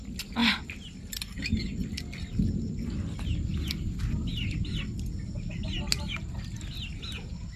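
Chickens clucking, with short repeated calls several times a second that come thickest from about two and a half seconds in, over a low steady rumble. A few sharp clinks of a metal spoon against a ceramic bowl, the loudest about half a second in.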